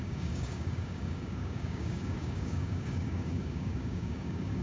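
Intermodal freight train of pocket wagons loaded with semi-trailers rolling past at speed: a steady low rumble of steel wheels on the rails.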